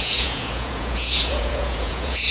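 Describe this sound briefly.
Red-rumped swallows calling.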